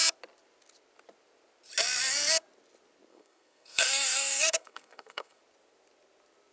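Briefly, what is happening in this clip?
Cordless driver driving screws into wooden deck boards.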